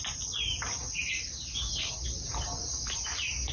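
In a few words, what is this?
insects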